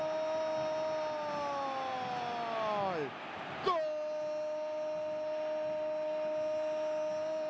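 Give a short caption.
A TV football commentator's long, drawn-out goal call, "Gooool", shouted on one high held note. It runs through three long breaths, each ending in a falling pitch before he takes breath and goes again.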